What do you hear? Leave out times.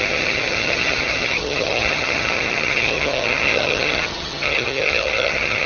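Xiegu G90 transceiver's speaker on 17-metre SSB: a band of hiss from the receiver.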